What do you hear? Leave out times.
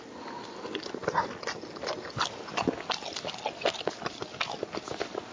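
A person biting and chewing spicy skewered food close to a clip-on microphone, heard as a stream of irregular small clicks and smacks from the mouth.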